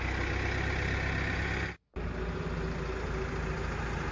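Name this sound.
backhoe loader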